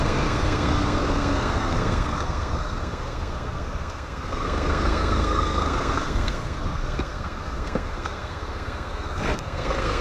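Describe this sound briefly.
Yamaha Lander 250's single-cylinder four-stroke engine running on the move, heard from a helmet-mounted camera with a dense rumble of wind and road noise.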